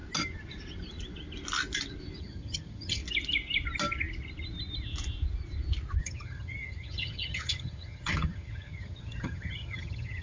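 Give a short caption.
Small birds chirping and singing throughout.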